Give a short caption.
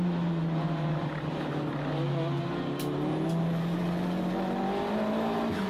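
Toyota Starlet Glanza (EP91) race car's four-cylinder engine driven hard on track, heard from inside the cabin.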